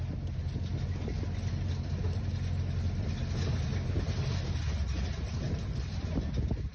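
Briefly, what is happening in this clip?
Wind buffeting the microphone outdoors.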